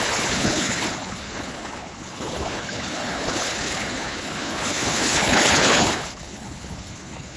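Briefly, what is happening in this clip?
Small waves washing up a sandy beach and drawing back.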